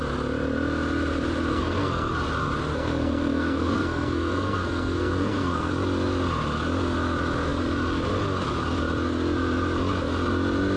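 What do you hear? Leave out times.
KTM 500 EXC's single-cylinder four-stroke engine running under way, its note rising and falling again and again with the throttle.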